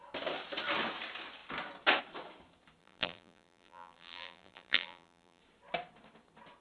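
Objects being handled on a tiled kitchen counter: a rustling, sliding stretch, then four sharp knocks and taps as a book is set down and opened.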